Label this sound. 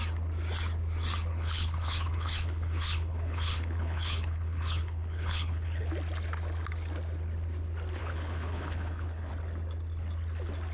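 fishing reel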